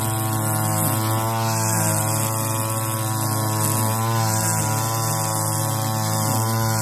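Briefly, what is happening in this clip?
Backpack petrol brush cutter engine running at high revs while cutting grass.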